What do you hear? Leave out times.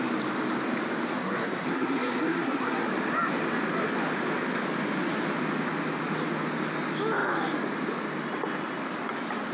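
Stiff twig broom scraping over a paved floor as it sweeps fallen leaves, over a steady background of insects chirping.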